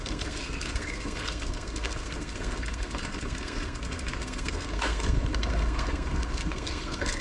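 Mountain bike rolling over cobblestones: a steady rumble with constant small rattles and clicks from the bike shaking on the stones, and one sharper knock about four and a half seconds in.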